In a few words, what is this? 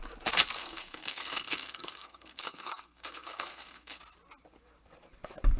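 packaging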